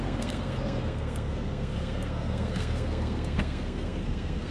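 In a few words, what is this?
truck engine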